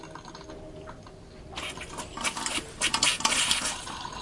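Water from a galley tap splashing into a stainless steel sink. It starts just under two seconds in and grows stronger as water pressure comes through the boat's freshwater system.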